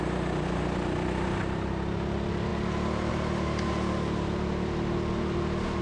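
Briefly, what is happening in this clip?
Go-kart motor running as the kart laps, heard onboard, its pitch rising and falling as it speeds up and slows for corners.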